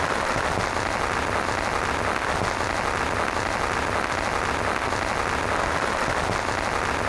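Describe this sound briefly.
Heavy monsoon rain falling steadily, a dense hiss of countless drops splashing on water and ground.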